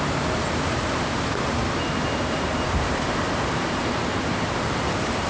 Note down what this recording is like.
Recorded around 8:30AM from a balcony near the Rijswijkseplein, The Hague. At my girlfriend's house you can hear a never ending stream of traffic sounds. There's an elevated train, many cars and motorcycles, trams (with their squeaking wheels) and even a few boats. A very rich mixture, so I tried to record it.